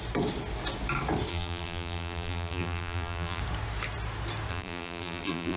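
A spoon stirring thick chickpea curry in a stainless steel pan, with a few soft, scattered taps and clicks against the pan. A light knock near the end as the glass lid goes onto the pan.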